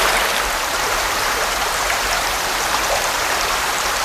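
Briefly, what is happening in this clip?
Shallow creek running over gravel.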